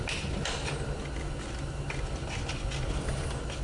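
Two sharp metallic clicks within the first second, then a few fainter ticks, over a steady low hum: hand tools working the intake manifold bolts on a BMW N52 straight-six engine.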